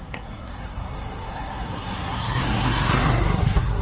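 A motor vehicle passing close by on the road, its engine and tyre noise growing steadily louder and peaking about two and a half seconds in.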